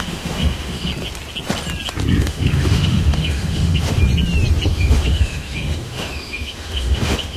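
Wet forest ambience: a high chirping call repeating about twice a second, over a low rumble and scattered short clicks.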